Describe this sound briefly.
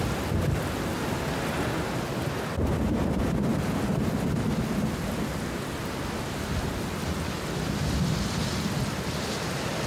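Heavy rain falling steadily, with several bursts of low rumbling.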